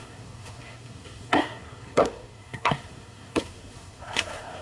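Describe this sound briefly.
Machete knocking and chopping at split green bamboo pipes: irregular sharp cracks and knocks, with a few bursts of rapid cracking and scraping as the blade works along the inside of the split pipe.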